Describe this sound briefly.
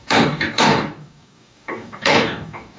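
Hammer blows on the wooden arm of a continuous-arm Windsor chair, knocking the arm up the spindles during dry assembly.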